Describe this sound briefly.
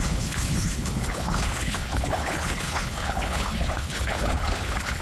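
Steady outdoor rumble of rain and wind on the microphone.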